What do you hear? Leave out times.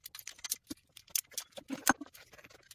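Hand ratchet clicking in quick bursts with short pauses, as bolts are run in one after another.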